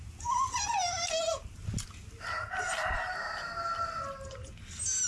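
Rooster crowing: a shorter call falling in pitch about half a second in, then one long crow of about two seconds in the middle.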